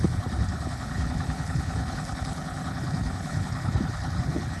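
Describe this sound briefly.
Diesel engine of a 1981 Ford 9000 tandem-axle grain truck running steadily at idle.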